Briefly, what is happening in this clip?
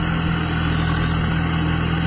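Swaraj 744 XT tractor's three-cylinder diesel engine running steadily while working a rotavator through the field.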